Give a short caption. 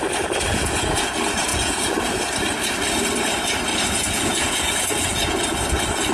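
Kubota tractor's diesel engine running steadily as it pulls a round straw baler across the field.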